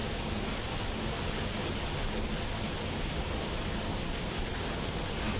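Vertical-shaft hydroelectric generating unit running, its rotor and shaft spinning: a steady, loud rushing noise.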